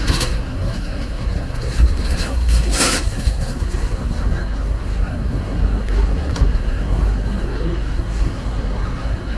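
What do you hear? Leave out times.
Busy street ambience.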